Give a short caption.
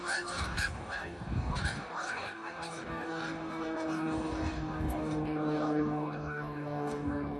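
A large flock of geese flying overhead, many birds honking at once in a dense, overlapping chorus.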